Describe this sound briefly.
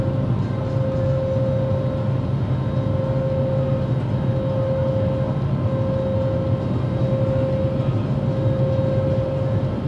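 Cabin noise of an Airbus A320-family jet climbing after takeoff: a steady engine and airflow drone with a constant whine over it.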